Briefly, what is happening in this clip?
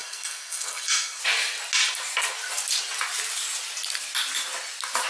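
Knives clicking and scraping against ceramic plates as apples and pears are cut up, with small handling noises of fruit being peeled. The clicks are irregular, with a few sharper ones.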